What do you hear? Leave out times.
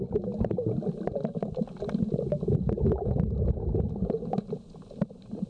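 Low, muffled rumbling of water moving around an underwater camera, with many scattered sharp clicks.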